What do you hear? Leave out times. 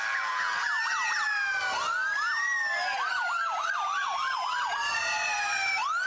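Several police motorcycle sirens sounding together and overlapping.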